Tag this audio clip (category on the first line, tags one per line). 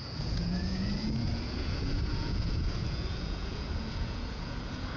Soundscapes > Urban
recording
Tampere
tram